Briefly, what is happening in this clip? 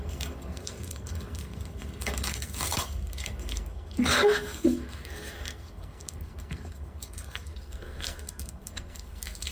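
A special-effects makeup prosthetic being peeled and torn away from skin and snipped with scissors: irregular sharp crackling and tearing.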